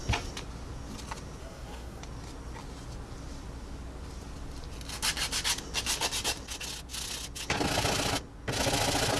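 Resin ejection-seat casting being sanded on the coarse side of a Flory Models sanding stick. It starts about halfway in with quick short strokes, then turns to several longer back-and-forth strokes, grinding off what is left of the casting block.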